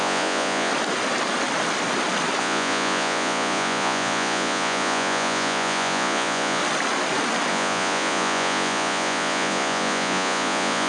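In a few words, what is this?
river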